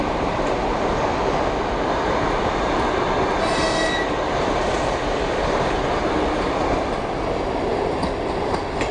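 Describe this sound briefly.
ChS7 two-section DC electric locomotive passing at speed with a train of mail-baggage cars: a steady loud rumble of wheels on rail and running gear.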